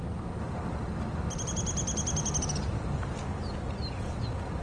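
A small bird's rapid trill of about a dozen quick high notes, lasting just over a second and starting about one and a half seconds in, followed by a few short falling chirps. A faint low rumble runs underneath.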